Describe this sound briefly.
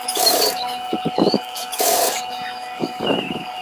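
Fabric being handled and slid across a sewing machine bed, rubbing and rustling in several short bursts, with a few light knocks, over a steady hum.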